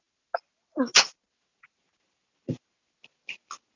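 A recorded voice from a language-learning app says the Arabic word 'nafs' ('same') once, about a second in: a short word ending in a sharp hiss. A few faint clicks and knocks follow.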